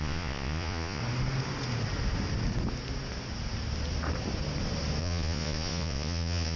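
Wind buffeting the microphone of a camera on a moving bicycle, a steady low rumble over an even hiss of tyres on the wet road.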